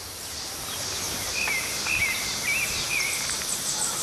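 Outdoor garden ambience fading in: a steady high drone of insects with a few short, warbling bird calls through the middle, over a low background rumble.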